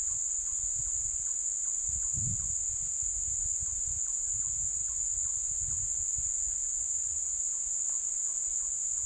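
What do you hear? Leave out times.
Insects droning in the riverside forest.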